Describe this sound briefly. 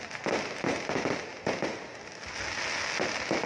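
Festival fireworks display: aerial shells and firecrackers going off in rapid clusters of sharp bangs and crackles, with short lulls between volleys.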